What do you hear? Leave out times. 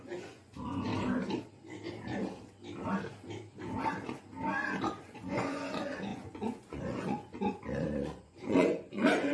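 Pigs grunting during mating.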